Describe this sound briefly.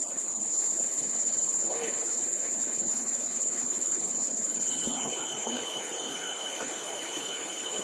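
A chorus of insects buzzing without a break, several steady high-pitched tones held together.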